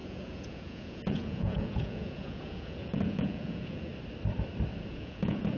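Aerial firework shells bursting: a sharp crack about a second in, a quick run of three cracks around three seconds and another near the end, with duller booms in between.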